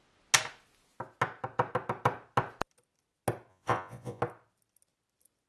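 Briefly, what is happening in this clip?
A run of short clicks and taps, metal handled against a vise.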